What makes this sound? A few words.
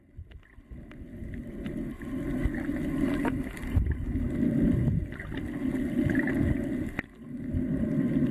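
water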